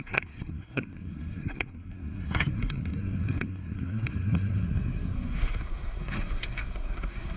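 Inside an old pickup truck's cab driving on a rough dirt track: a steady low engine and road rumble that builds a little partway through, with many sharp clicks and rattles, thickest in the first half.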